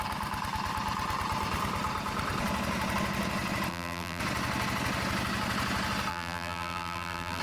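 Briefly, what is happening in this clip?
Single-cylinder diesel engine of a two-wheel hand tractor running steadily under load as the tractor works a muddy rice paddy.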